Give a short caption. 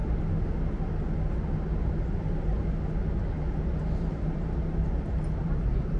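Steady low cabin noise of a jet airliner in cruise.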